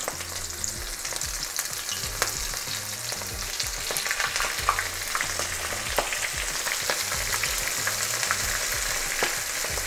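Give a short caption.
Clumps of cockle meat coated in a spiced egg and gram-flour batter deep-frying in hot oil in a pan.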